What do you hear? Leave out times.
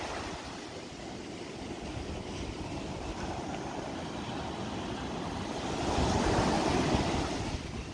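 Small ocean waves breaking and washing up a sandy shore in a steady rush of surf.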